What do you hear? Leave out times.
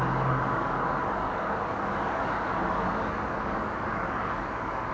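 Steady hum of city traffic, cars passing on a wide road.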